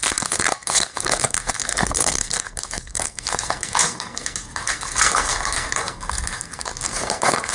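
Foil booster-pack wrapper crinkling as it is torn open and pulled apart by hand: a dense, irregular run of crackles.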